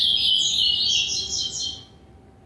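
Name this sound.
songbird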